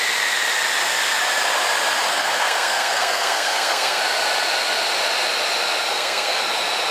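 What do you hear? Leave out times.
Pratt & Whitney F135 turbofan of an F-35A Lightning II running on the ground: a steady high-pitched turbine whine over a rushing hiss.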